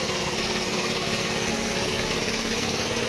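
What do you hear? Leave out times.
Small petrol engine driving a pressure sprayer's pump, running steadily under load, with the hiss of the spray from the lance.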